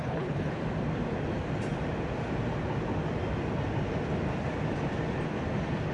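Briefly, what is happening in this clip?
Double-stack container well cars of a CSX intermodal freight train rolling past: a steady rumble of steel wheels on the rails.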